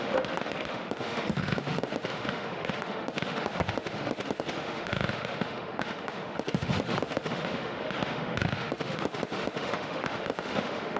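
Fireworks display: a dense, unbroken barrage of launches and aerial bursts, several sharp bangs a second over a steady rushing noise.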